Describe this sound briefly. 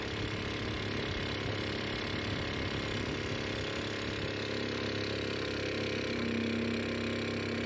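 Small stationary engine on a plastic-drum boat running steadily under way, driving a long-tail propeller.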